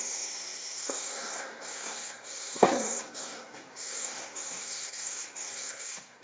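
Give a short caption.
Aerosol spray-paint cans hissing in repeated bursts as graffiti is sprayed.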